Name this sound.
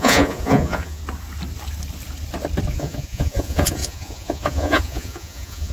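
knocks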